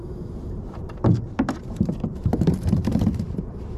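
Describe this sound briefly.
Gear being handled on a plastic kayak, with a plastic tackle box among it.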